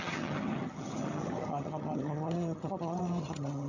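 The rolling echo of a rifle shot dying away off the mountainside in the first second, then people's voices.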